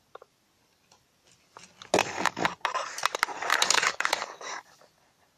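Rustling, scraping and crackling handling noise, with many sharp clicks, as the camera is moved and rubbed against a shirt. It starts about two seconds in and dies away near the end.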